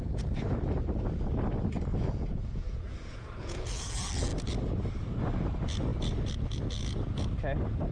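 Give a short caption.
Wind buffeting the microphone, a steady low rumble, with four short runs of rapid high-pitched clicking.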